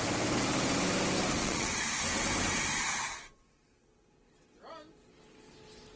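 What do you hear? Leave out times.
Chevrolet 454 big-block V8 being cranked by its starter in long bursts, with stretches of uneven sputtering between, as it tries to start on stale gasoline poured down the four-barrel carburetor.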